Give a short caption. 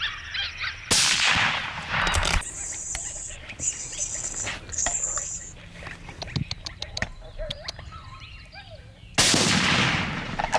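Rifle shots.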